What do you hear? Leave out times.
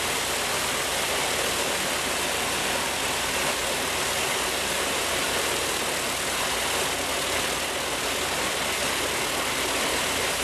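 Ilyushin Il-14T's left Shvetsov ASh-82T fourteen-cylinder radial engine running steadily, its propeller turning.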